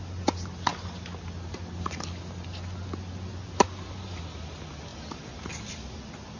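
Tennis rally on a hard court: scattered sharp pops of racket strings hitting the ball and the ball bouncing. The loudest is a close forehand strike about three and a half seconds in. A low steady hum underneath fades out about halfway through.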